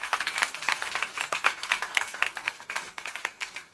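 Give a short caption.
Applause that thins to a few scattered claps and fades away.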